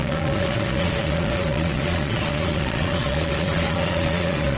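A steady machine drone: even noise with a low rumble and one constant mid-pitched hum.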